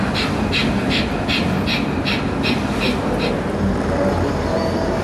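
A woman doing a rhythmic breathing exercise: short, sharp breaths at about three a second, which stop a little past halfway through.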